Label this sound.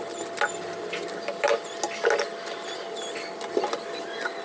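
scissors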